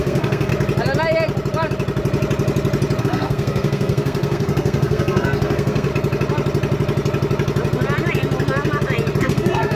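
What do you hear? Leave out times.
Small engine of a motorized outrigger boat running steadily at an even speed, with brief faint voices over it now and then.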